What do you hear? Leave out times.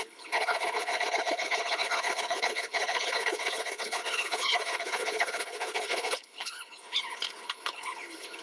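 A small handheld power tool runs steadily with a fast, even buzz as it is worked along the edge of a laminated MDF box.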